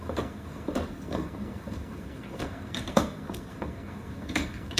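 Ceiling fan running, with sharp ticking clicks about twice a second, unevenly spaced, over a low steady rumble.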